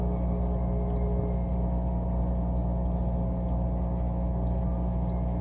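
Steady low hum of a running aquarium pump, with faint water movement in the tank.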